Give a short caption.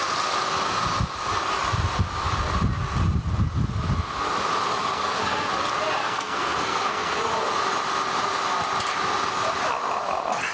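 Steady machinery noise of a food-processing plant: a hiss with a constant whine running through it. Low thumps from footsteps and handling come and go.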